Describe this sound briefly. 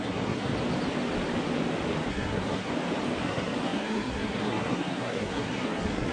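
Steady rush of a small mountain creek running over a shallow riffle.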